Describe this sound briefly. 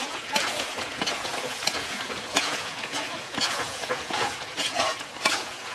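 A metal ladle scraping and knocking against a large metal wok as pork and radish curry is stirred, the curry sizzling underneath.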